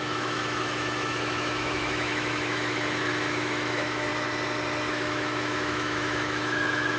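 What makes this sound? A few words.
metal lathe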